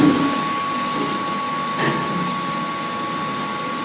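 KONE EcoDisc lift machinery running in the shaft: a steady high-pitched whine over a low hum. There is a sharp click just after the start.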